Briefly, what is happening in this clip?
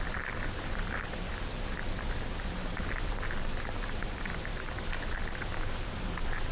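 Fingers squeezing and rubbing a soft squishy toy right at the microphone: scattered small clicks and rustles throughout.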